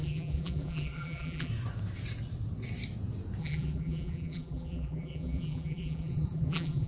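Scattered light clicks and rattles of small plastic paint bottles and brushes handled in a plastic storage bin, one sharper click near the end. Birds chirp faintly over a low steady hum.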